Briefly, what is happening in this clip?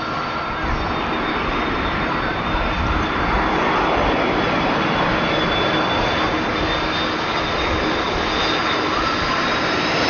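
Airbus A330-200 jet engines on final approach.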